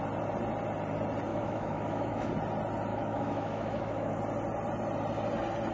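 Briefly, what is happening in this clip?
Diesel engines of a JCB 3DX backhoe loader and a John Deere tractor running steadily, a continuous drone.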